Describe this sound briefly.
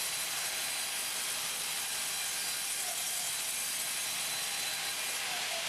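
Large band saw resawing wide walnut planks, the blade cutting steadily through the wood with a continuous hissing noise and no breaks.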